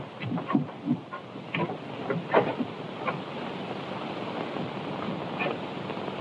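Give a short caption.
Scuffle of men tying a struggling captive into a wooden chair: irregular knocks, shuffles and rustles at uneven intervals, over the steady hiss of a worn early-sound-film soundtrack.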